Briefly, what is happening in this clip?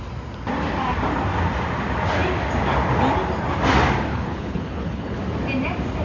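Toei Mita Line 6500-series subway car running, heard from inside: a steady rumble of wheels and running gear.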